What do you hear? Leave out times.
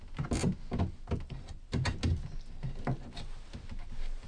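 Old fabric-covered trim strip being pulled by hand off the top edge of an RV dinette, tearing loose with irregular cracks, pops and knocks.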